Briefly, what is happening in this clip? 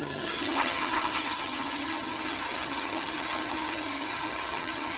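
American Standard Afwall wall-hung toilet flushing on its concealed flushometer valve.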